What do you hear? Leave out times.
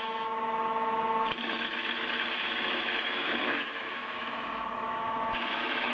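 Wood lathe running with a steady whine while a turning tool cuts the spinning wooden workpiece.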